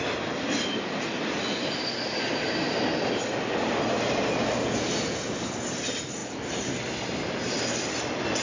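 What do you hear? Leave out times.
Double-stack intermodal container train rolling past: a steady rumble of steel wheels on the rails with scattered clicks over the rail joints, and a few brief high wheel squeals.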